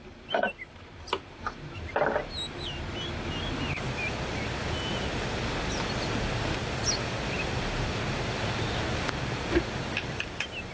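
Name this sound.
plastic bottle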